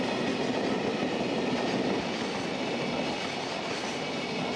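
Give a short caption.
Freight train passing close by.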